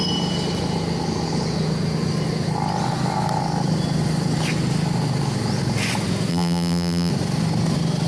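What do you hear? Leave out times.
Outdoor ambience.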